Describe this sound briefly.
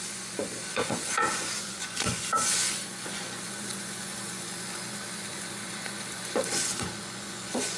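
Wooden spatula knocking and scraping against a metal tawah while turning a cooking sada roti, in two clusters of sharp taps, some leaving a short metallic ring from the griddle. A light sizzle and a faint steady hum run underneath.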